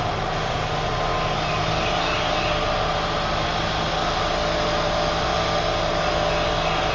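Riding lawn mower engine running steadily at high speed, heard from a distance.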